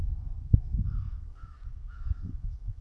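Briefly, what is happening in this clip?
A crow cawing.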